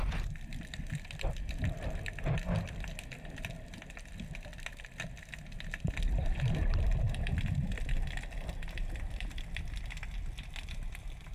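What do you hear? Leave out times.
Underwater sound picked up by a submerged camera.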